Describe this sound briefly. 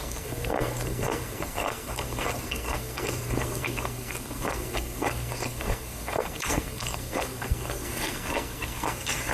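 Close-miked mouth chewing crispy fried pork.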